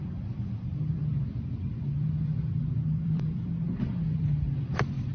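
A single sharp click of a 58-degree wedge striking a golf ball off fairway turf, about five seconds in, over a steady low rumble.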